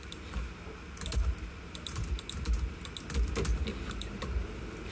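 Typing on a computer keyboard: a run of quick, irregular key clicks, a few at first and then a steady flurry from about one and a half seconds in.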